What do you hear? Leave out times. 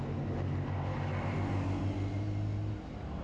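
City street traffic: motor vehicle engines running close by with a steady low drone, and vehicles passing.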